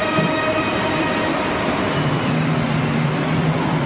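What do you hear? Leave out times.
Opera orchestra playing a loud, rushing passage with no voice.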